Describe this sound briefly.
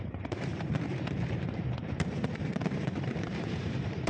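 Fireworks display: aerial shells bursting with repeated sharp bangs and crackling over a continuous low rumble.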